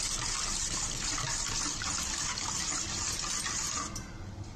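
Wire whisk beating a thin, runny curd batter in a stainless steel bowl: a fast, steady, splashy swishing of liquid that stops about four seconds in.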